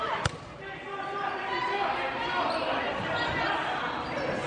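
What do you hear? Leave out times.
Players and spectators calling out and cheering in an echoing gym, with dodgeballs bouncing and thudding on the hardwood floor.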